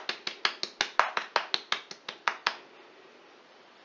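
A paprika shaker being shaken over a bowl makes quick, even clicks at about six a second. It stops suddenly a little under three seconds in.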